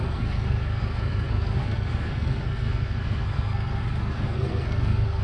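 Fishing boat's engine idling, a steady low drone with an even pulse.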